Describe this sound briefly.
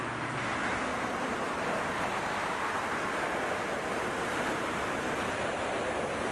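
Steady interstate traffic noise: cars and trucks passing at highway speed.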